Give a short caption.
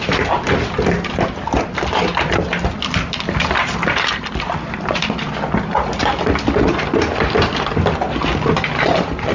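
Several dogs eating from steel and plastic slow-feeder bowls: a steady, irregular clatter of kibble rattling and bowls knocking, mixed with chewing and lapping.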